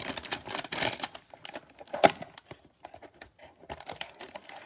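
A cardboard trading-card hanger box being torn open and the plastic-wrapped card stack crinkling as it is pulled out: a run of sharp rips and crackles, loudest about two seconds in, thinning to scattered crinkles near the end.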